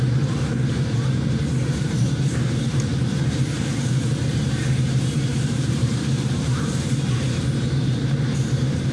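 A steady low hum or rumble, like a motor or fan running, unchanging throughout.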